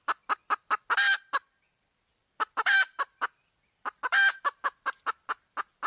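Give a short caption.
Jungle fowl hen calling.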